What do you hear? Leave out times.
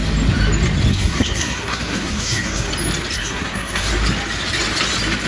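Heavy diesel earthmoving machinery running steadily under load, with scattered knocks and clatter over the engine.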